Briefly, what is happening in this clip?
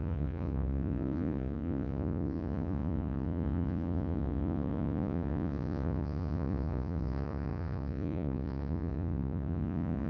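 Motocross motorcycle engine under race throttle, revving up and backing off again and again.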